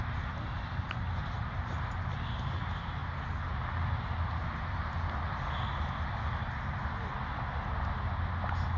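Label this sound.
wind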